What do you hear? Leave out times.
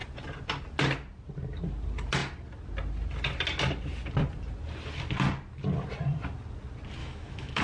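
Plastic clips of a Dell laptop's case snapping and clicking loose one after another as a pry tool is worked along the seam, with bits of plastic scraping between the clicks.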